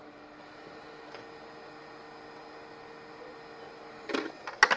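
Steady electrical hum on a repair bench, then a short clatter of sharp clicks and knocks about four seconds in as tools are handled over the laptop board.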